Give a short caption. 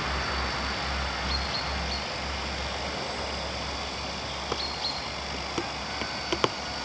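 Open-field ambience: a faint low drone from a distant John Deere 6910 tractor at work.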